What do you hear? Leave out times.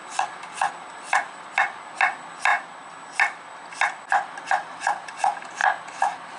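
Chef's knife slicing garlic cloves on a wooden cutting board.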